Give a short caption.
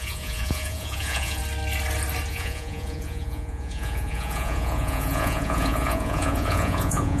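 Water pouring in a steady stream from a steel bowl into a clay pot: the millet's soaking water being drained off into the cooking pot.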